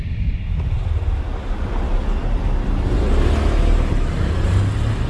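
Motorcycle ridden slowly through city traffic: a steady low engine and road rumble, with wind on the microphone and the noise of surrounding cars.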